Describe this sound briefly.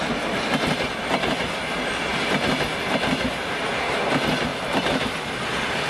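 Express passenger train hauled by a Czechoslovak-built ChS2K DC electric locomotive passing at speed. A steady rumble of coaches rolling by, with the rhythmic clickety-clack of wheels over rail joints and thin high ringing from the wheels and rails.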